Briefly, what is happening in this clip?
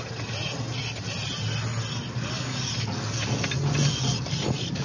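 Metalworking machinery.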